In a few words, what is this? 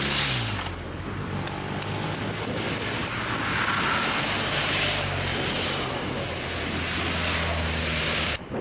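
motorcycle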